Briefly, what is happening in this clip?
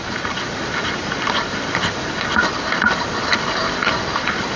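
Handling noise from a fishing magnet and its rope worked by gloved hands close to the camera: scattered light clicks and knocks.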